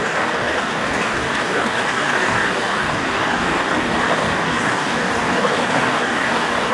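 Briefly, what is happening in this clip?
Clear mountain stream flowing over rocks and small cascades: a steady, even splashing and trickling that never lets up.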